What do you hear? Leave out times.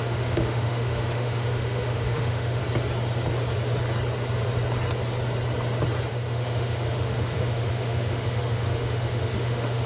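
Steady low hum of a kitchen fan over an even hiss.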